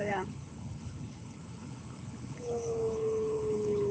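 Two drawn-out, howl-like calls: a short one at the start, then a longer steady one that falls slightly in pitch, held for about a second and a half near the end.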